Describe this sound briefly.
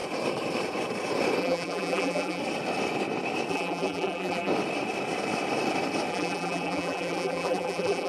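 Gas torch burning steadily on a baseball.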